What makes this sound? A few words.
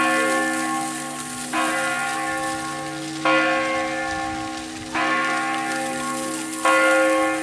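church bell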